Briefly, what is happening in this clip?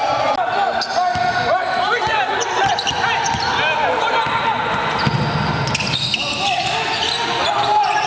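Live indoor basketball game sound: a basketball bouncing on a hardwood court, sneakers squeaking in short chirps, and players shouting. All of it echoes in a large hall.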